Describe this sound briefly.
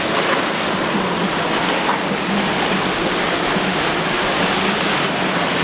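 Outboard-powered center-console boats running through the inlet at speed: steady engine noise blended with the rush of hull spray and wake.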